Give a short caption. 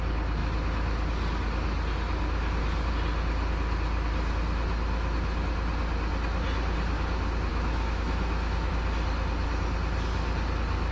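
Chenglong 375 truck's diesel engine running steadily, heard inside the cab.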